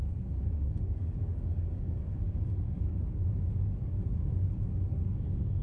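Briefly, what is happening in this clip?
Car driving in town traffic, heard from inside the cabin: a steady low road and engine rumble.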